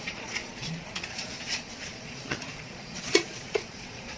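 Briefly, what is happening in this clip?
Sparse light clicks and crinkles of hands handling cheese slices, peeling them from their thin plastic separator sheets and laying them onto macaroni in a disposable aluminium food pan.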